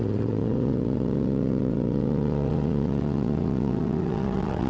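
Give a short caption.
Quad ATV engine running under throttle while riding through mud and water.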